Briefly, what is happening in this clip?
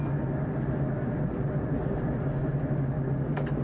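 Inline skate wheels rolling over an asphalt path: a steady, loud rumble with a low drone.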